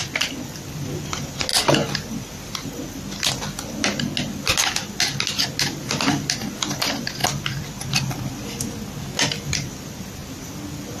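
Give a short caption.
Utility knife blade shaving thin curls off a bar of Palmolive olive soap.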